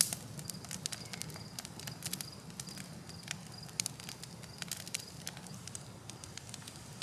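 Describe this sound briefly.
Newly lit campfire of pine twigs and larger sticks crackling, with irregular sharp pops scattered throughout over a faint low rumble.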